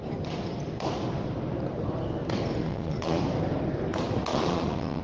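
Frontball rally: a ball slapped by hand and striking the front wall and floor, sharp smacks about once a second, over a steady murmur of spectators' voices.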